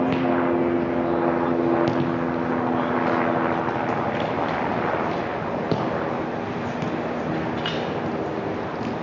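Steady engine drone over a constant rush of city background noise. Its low hum is strongest at first and fades about three and a half seconds in, and a single sharp knock sounds about five and a half seconds in.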